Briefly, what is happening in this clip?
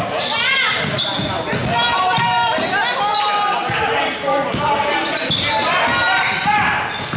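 A basketball being dribbled and bounced on a hardwood gym floor during live play, mixed with many voices of players and spectators calling out and chattering in the hall.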